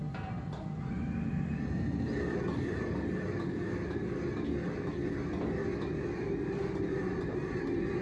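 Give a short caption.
Commercial gas wok burner running under a wok, with a steel ladle scraping and knocking against the wok as broccoli and egg are stir-fried.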